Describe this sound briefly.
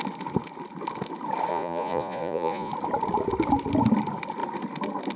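Underwater reef ambience picked up by the camera.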